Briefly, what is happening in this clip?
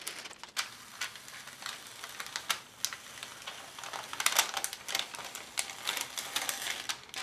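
A powdered sheet of transfer paper rustling and crinkling as it is handled.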